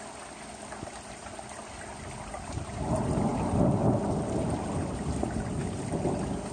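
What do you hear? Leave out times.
Steady rain falling on asphalt roof shingles and into the gutter, an even hiss.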